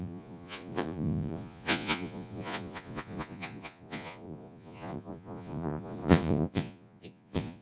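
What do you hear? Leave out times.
Irregular sharp metal knocks and clinks from taking apart a rusted electric motor.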